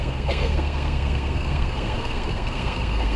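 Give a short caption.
Heavy rain falling on a car's windscreen and roof, mixed with steady road and engine noise heard from inside the cabin.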